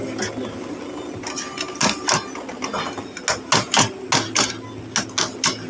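Brother MFC-J3720 inkjet printer's mechanism clicking: two sharp clicks about one and a half seconds in, then a quicker run of about eight clicks, over a faint steady hum.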